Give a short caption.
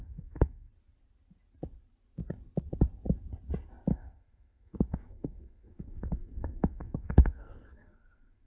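Stylus tapping and clicking on a tablet screen during handwriting.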